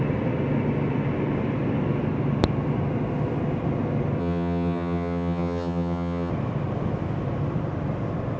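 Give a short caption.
Steady road and engine noise of a car driving at speed, heard from inside the cabin, with a low hum underneath.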